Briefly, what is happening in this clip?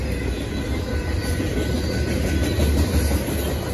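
Freight train of boxcars and tank cars rolling past at close range: a steady low rumble of steel wheels on the rails.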